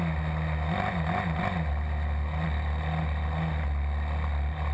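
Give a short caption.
Yamaha dirt bike engine running under way, heard from a camera on the bike.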